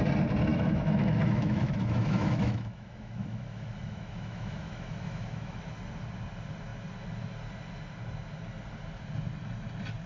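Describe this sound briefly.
Diesel engine of an LS compact tractor running as the tractor works the snow with its loader blade, growing louder as it comes close.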